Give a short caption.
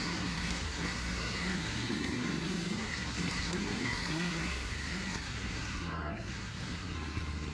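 Adventure motorcycle engine climbing a rocky trail, its revs rising and falling with the throttle, with a few sharp knocks as the tyres hit loose rock.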